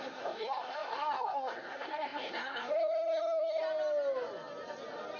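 A congregation praying aloud all at once, a loud babble of many voices, with two long drawn-out cries that rise and then fall away, one about half a second in and one just past the middle.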